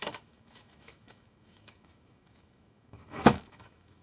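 Playing-card-sized tarot cards being shuffled and flicked in the hands with soft rustles and light ticks, then one sharp slap about three and a half seconds in as a card is laid down on the table.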